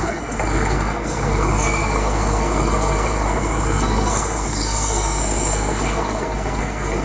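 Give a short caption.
Timber lorry's diesel engine running steadily to drive its hydraulic log crane, with a few sharp knocks as oak logs are gripped, swung and set down.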